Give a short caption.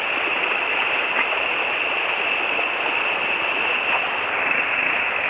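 Swollen, muddy river rushing over rapids: a steady noise of fast-flowing water with no let-up.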